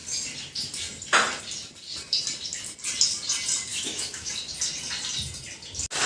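Water dripping and splashing lightly as wet hands are rinsed over a small steel bowl, with a brighter splash about a second in.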